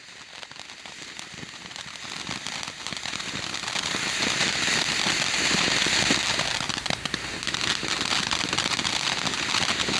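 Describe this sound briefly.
Ground firework fountain hissing and crackling as it sprays sparks, dense with fine pops.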